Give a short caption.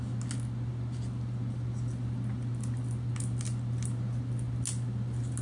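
Starburst chew wrappers being peeled open and handled by fingers.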